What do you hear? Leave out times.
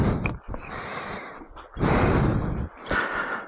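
A person breathing heavily close to the microphone.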